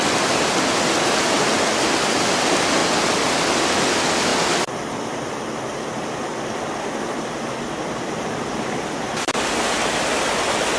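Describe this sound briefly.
Shallow mountain river rushing over stones and gravel riffles, a steady rush of water.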